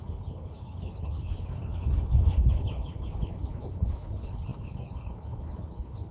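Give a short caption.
Small birds chirping and trilling repeatedly over a steady low background rumble.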